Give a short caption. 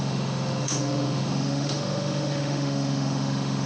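Steady hum of a 200-watt 12-volt permanent-magnet motor spinning an electric-scooter wheel used as a flywheel at full speed.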